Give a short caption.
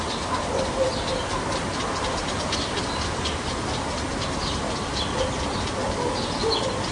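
Small birds chirping, with many short high-pitched chirps repeating throughout, mixed with scattered lower, shorter calls, over a steady low background hum.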